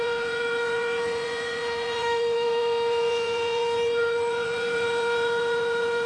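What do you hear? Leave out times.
Table-mounted router running at full speed, a loud steady high whine, as its bit shapes the edges of a thick wooden toy-car body fed along it.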